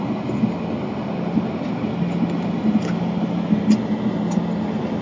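Steady low hum of a fan running, with a few faint light clicks of a metal tool touching the laptop motherboard.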